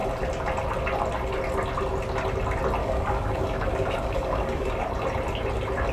berlin, pflügerstraße: gully - the city, the country & me: gully
the city, the country & me: august 20, 2010